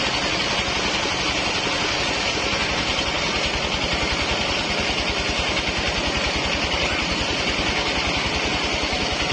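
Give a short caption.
Portable band sawmill running steadily, its engine and band blade sawing lengthwise through a waru (sea hibiscus) log.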